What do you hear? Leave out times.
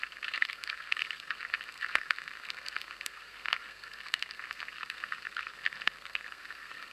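Lesser grain borers (Rhyzopertha dominica) feeding inside barley grains, picked up by a high-sensitivity sensor: a dense, irregular crackle of fine sharp ticks, with a few louder ones, like the patter of rain on a tarmac road.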